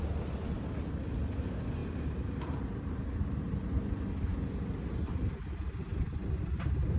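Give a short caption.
Road traffic: cars and pickup trucks driving past on a busy street, engine and tyre noise swelling and fading as each goes by.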